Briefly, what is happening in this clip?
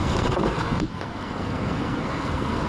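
Steady background rumble with close handling noise of a plastic bottle and bag.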